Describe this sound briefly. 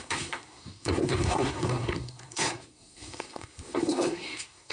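Handling noise from unpacking an embroidery machine: styrofoam packing and cardboard rubbing and scraping, with scattered sharp knocks.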